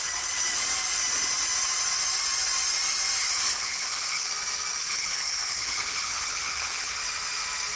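LEGO Technic 42129 Mercedes-Benz Zetros trial truck running on its two L motors through geared planetary hubs, giving a steady electric whine with hiss. The pitch wavers slightly as the load changes.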